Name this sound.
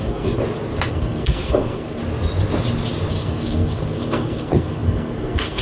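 pizza dough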